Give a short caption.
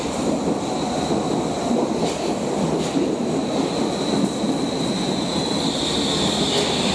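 Berlin U-Bahn IK-series small-profile train running on the rails: a steady rumble of wheels and running gear.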